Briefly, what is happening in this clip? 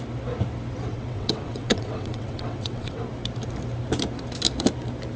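Scattered small plastic clicks and taps from Lego pieces being handled, about a dozen at irregular intervals, over a faint steady low hum.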